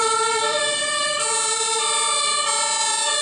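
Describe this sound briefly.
Road noise and a heavy vehicle's engine with a steady low hum.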